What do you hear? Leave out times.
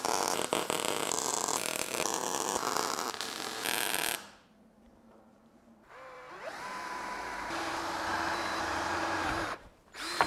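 Evolution mitre saw cutting steel square tubing.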